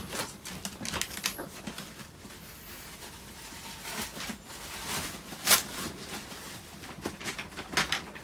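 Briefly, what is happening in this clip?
Handling noises around wire dog crates.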